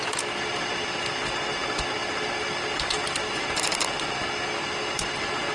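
A few faint clicks and taps of test leads being handled and pushed onto a small battery's terminals, the sharpest click about five seconds in, over a steady low hum.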